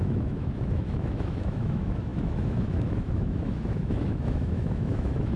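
Steady wind rush buffeting the microphone of a camera on a moving vehicle, with road noise blended in. It is a loud, even, low-heavy noise with no distinct events.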